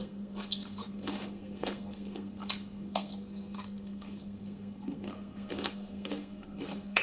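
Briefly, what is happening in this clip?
Close-up chewing and biting of chicken curry and rice eaten by hand, with many short wet mouth clicks and smacks, over a steady low hum.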